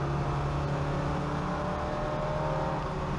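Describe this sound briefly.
VW Golf race car's engine heard from inside its stripped cabin, running hard under load.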